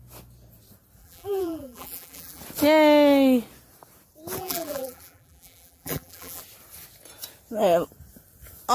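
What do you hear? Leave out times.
A person's wordless vocal sounds: a few drawn-out hums or groans that slide down in pitch.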